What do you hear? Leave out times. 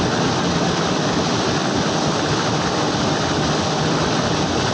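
Roll-fed paper printing press running, a loud, steady mechanical noise as the printed paper web feeds over its rollers.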